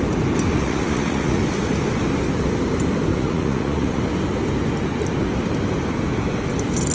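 Wind buffeting the microphone over breaking surf: a steady low rumble with a hiss of waves behind it.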